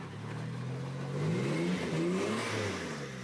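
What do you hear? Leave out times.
Lifted Toyota 4x4's engine revving in two surges as it crawls over rocks, its pitch rising and falling.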